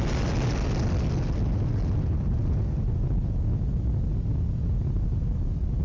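Loud, deep rumble of a large explosion, set over atomic-bomb footage. The blast's high hiss fades over the first two or three seconds and the low rumble keeps rolling on.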